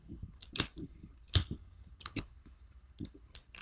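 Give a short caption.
Smartphone battery's adhesive pull pouch crackling and crinkling under the fingers as it is worked loose, with many small scattered clicks.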